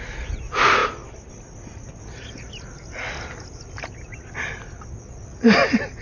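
A hiker breathing hard, out of breath on a steep uphill climb: a few heavy exhales a second or two apart. Near the end comes a brief grunt.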